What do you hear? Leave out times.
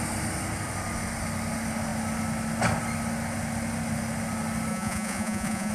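Hitachi hydraulic excavator's diesel engine running steadily under work, with a hum and a higher whine that comes and goes. A few sharp knocks or cracks sound over it.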